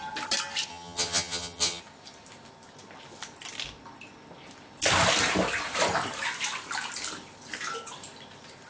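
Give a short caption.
Water splashing in a plastic tub as an albino saltwater crocodile seizes and thrashes a piece of meat, in several bursts with sharp clicks between.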